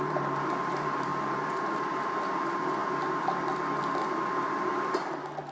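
Wire balloon whisk stirring a liquid egg-yolk and raspberry-purée mixture in a glass bowl: a steady wet swishing with light ticks of the wires against the glass, over a faint steady hum. It fades away near the end.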